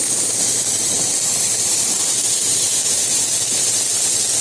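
Diced bell peppers, green onion and garlic sizzling steadily in oil in a frying pan as they sauté.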